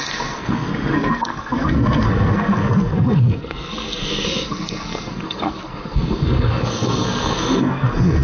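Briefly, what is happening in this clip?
Scuba diver breathing through a regulator underwater, about five slow breaths: a short hiss on each inhale and a longer rush of exhaust bubbles on each exhale.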